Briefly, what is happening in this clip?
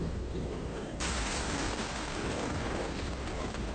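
Thunderstorm with rain: a continuous deep rumble of thunder under steady rain noise.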